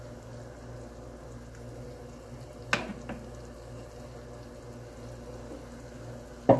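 Chicken ginseng soup (samgyetang) simmering in a pot, a steady quiet bubbling with a low hum under it. A metal ladle skimming off the foam clinks sharply against the pot once about halfway through and twice in quick succession near the end.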